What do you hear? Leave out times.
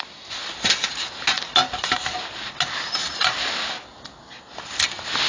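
Small folding metal camp table being assembled by hand: scattered sharp clicks and clinks as its legs and plates fit together, with stretches of rustling handling noise.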